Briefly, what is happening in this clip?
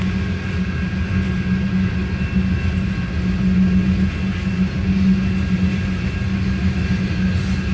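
Freight train of oil tank cars rolling steadily past, heard from inside a car: a continuous low rumble with a steady hum.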